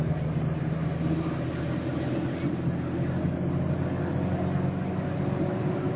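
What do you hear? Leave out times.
Vehicle engine and road noise heard from inside the cabin while driving: a steady hum.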